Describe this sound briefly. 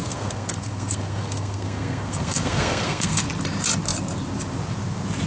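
Scattered light clicks and taps of a tape measure and marker handled against PVC pipe as cut lines are marked out, over a low steady hum.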